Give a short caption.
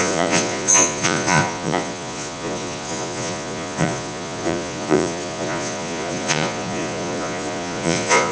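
Scattered light clinks of cutlery and dishes at a restaurant table, faint and heard through a TV speaker.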